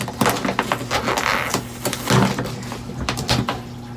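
Rustling and crinkling of packaging as a blanket is pulled out of its box, with scattered clicks and one sharp knock a little over two seconds in.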